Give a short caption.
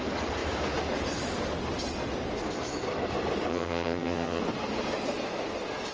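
A double-stack intermodal freight train's well cars roll past close by, making a steady noise of steel wheels on rail with repeated clicks over the rail joints.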